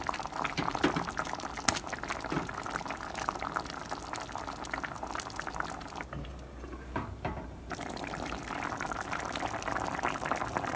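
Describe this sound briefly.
Tomato-based fish stew bubbling in a pot on the stove: a dense crackle of small popping bubbles, in two stretches with a short lull between.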